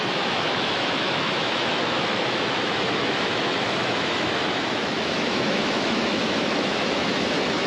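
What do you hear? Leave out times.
Steady rushing of the Lammer river and its waterfalls pouring through a narrow rock gorge, its tone shifting slightly a few times.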